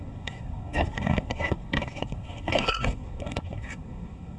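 A few light metallic clicks and short scrapes of tools and injector parts being handled on a 5.9L Cummins cylinder head during fuel injector fitting, with a brief ringing ping about three seconds in.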